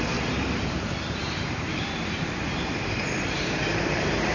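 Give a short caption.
Steady low rumbling background noise outdoors, growing slightly louder.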